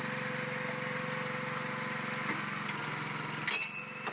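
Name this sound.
rebar cutter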